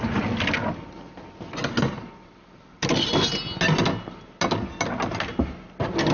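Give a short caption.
Plates and metal cookware being handled on a kitchen counter and stovetop.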